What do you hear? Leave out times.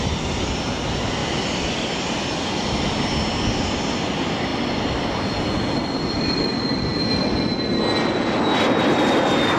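Jet aircraft engines running loud and steady, with a high whine on top.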